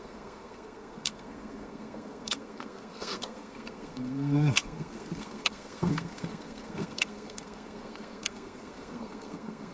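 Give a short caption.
Honey bees buzzing in a steady drone around a freshly cut wild honeycomb, with scattered small clicks from handling the comb.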